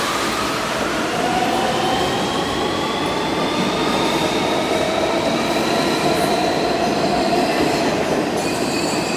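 New York City subway train pulling out of the station past the platform: rumbling wheels on the rails and a motor whine that climbs steadily in pitch as it gathers speed. The noise falls away near the end as the train goes off into the tunnel.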